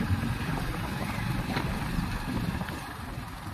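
Wind buffeting the microphone over the low rumble of a moving vehicle's engine, with the camera riding along a road.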